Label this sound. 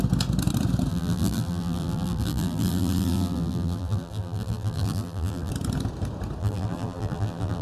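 motorcycle engine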